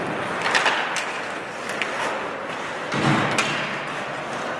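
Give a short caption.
Ice hockey play sounds: skates scraping on the ice, with scattered sharp knocks of sticks on the puck and thuds against the boards.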